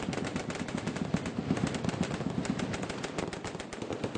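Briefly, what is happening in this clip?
Many machine guns firing full-auto together from a firing line, their overlapping bursts running into one continuous barrage of gunfire.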